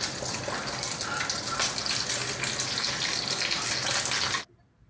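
An egg frying in a hot flat pan on a gas burner: a steady sizzle with many crackling pops. It cuts off abruptly about four and a half seconds in.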